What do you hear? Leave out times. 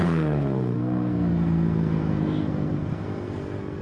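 Suzuki Satria F150 fuel-injected single-cylinder motorcycle with an R9 Mugello racing exhaust riding past: the exhaust note rises in pitch as it accelerates toward the mic.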